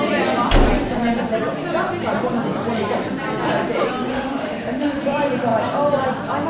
neoscenes: Field Gallery opening
Jodi meets Kim.
Berlin, Germany, 1 June 2008